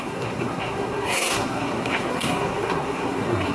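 A single short sniff through a stuffed-up nose about one and a half seconds in, from a woman with a head cold, followed by a few faint clicks of eating.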